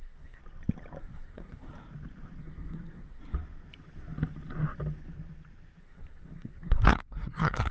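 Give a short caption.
Muffled underwater noise picked up by an action camera in its waterproof housing as a diver swims with fins, a low rumble with scattered clicks and knocks.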